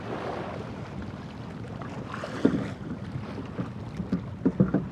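Wind buffeting the microphone aboard a small fishing boat at sea, with a few short knocks about two and a half seconds in and a quick run of sharper knocks near the end.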